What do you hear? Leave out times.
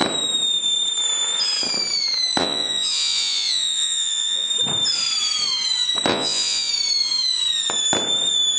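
Ground firework fountain spraying sparks with a loud whistle.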